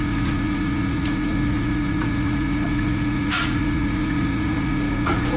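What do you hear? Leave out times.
Aquarium pump and filter humming steadily, with water moving at the surface.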